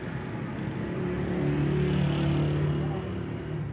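An engine running steadily, with its low hum swelling louder for a second or two in the middle and then easing back.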